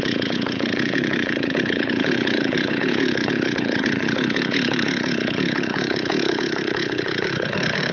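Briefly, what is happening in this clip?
Stihl 048 Magnum two-stroke chainsaw running at full throttle under load, cutting through a large log.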